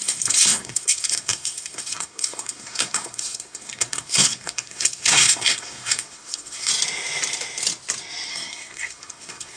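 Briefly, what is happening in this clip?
Irregular clicks, taps and knocks of hand tools and plastic parts being worked during a laptop keyboard replacement.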